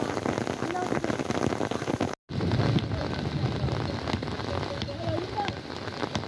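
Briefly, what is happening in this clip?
Steady rain.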